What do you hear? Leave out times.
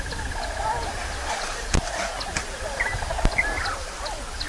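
Waterhole ambience.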